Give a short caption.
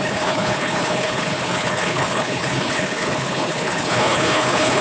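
Food-processing plant machinery running steadily, a mechanical hum with a steady whine over it. The pitch and character change abruptly a few times.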